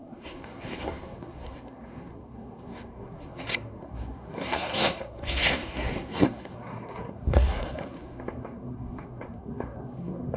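Hands handling wiring and plastic parts on an exercise bike: scattered clicks and rustling that grow busier about four seconds in, with one sharper knock at about seven and a half seconds.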